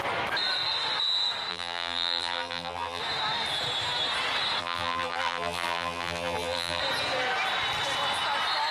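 Busy indoor volleyball hall: many voices from players and spectators overlapping, with volleyballs being hit and bouncing on the hard court, echoing in the large room. A thin steady high tone comes in about half a second in and carries on underneath.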